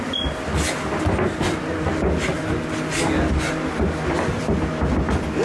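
Boxing gloves landing in sparring: a scattered, irregular run of sharp thuds and slaps, over a steady low hum.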